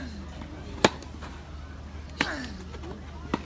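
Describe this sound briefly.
Tennis rally on a grass court.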